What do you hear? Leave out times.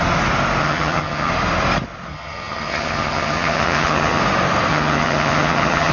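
A truck engine running to drive the National N80 crane's hydraulics while the boom is worked and lowered. There is a steady whine whose pitch drifts.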